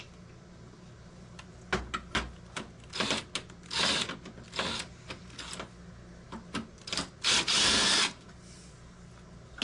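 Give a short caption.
Ryobi cordless drill/driver backing screws out of a plastic appliance housing.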